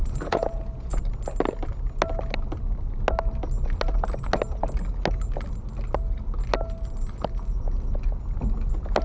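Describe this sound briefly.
Car driving slowly over a rough gravel and dirt road, heard from inside the cabin: a steady low rumble with frequent, irregular clicks, knocks and rattles as the car jolts over the uneven surface.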